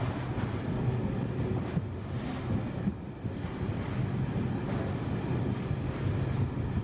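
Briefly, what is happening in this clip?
Wagons of a ballast train rolling past close by, their wheels clattering over the rail joints with a steady rumble.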